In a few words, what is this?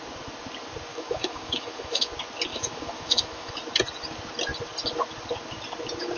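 computer mouse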